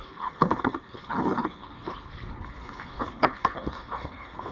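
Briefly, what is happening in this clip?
A hooked peacock bass splashing at the surface beside a kayak as it is reeled in.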